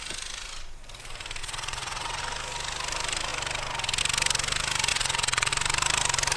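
A thump at the start, then a pit bike's small engine running steadily at a distance as it rides through deep snow. A hiss builds over the last few seconds.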